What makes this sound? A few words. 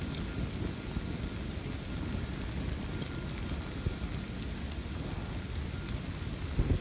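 rain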